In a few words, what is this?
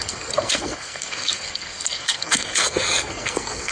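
slurping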